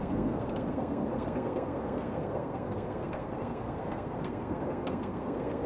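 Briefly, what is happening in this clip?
Wood fire burning in a fireplace: a steady low rush of flames with scattered small crackles and pops from the burning logs.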